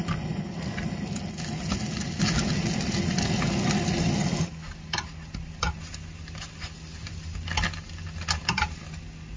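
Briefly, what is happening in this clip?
Kitchen handling noises.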